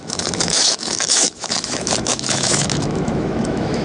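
A foil trading-card pack wrapper being torn open and crinkled by hand, in a run of ripping and crackling bursts over the first two and a half seconds. After that it fades to a quieter rustle.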